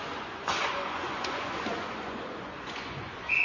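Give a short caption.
Two sharp cracks of puck and stick in ice hockey play.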